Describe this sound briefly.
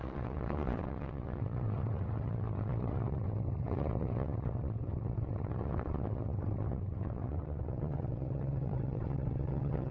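A vehicle engine running on the move, with road and wind noise over it.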